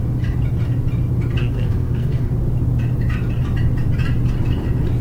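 Light, irregular clicks and taps of a makeup brush and plastic eyeshadow palette being handled, over a steady low hum.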